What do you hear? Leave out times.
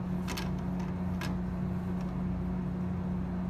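Steady drone of a diesel railcar's engine heard inside the passenger cabin, with scattered light clicks and knocks as a hand handles the metal ashtray fitted to a seat back.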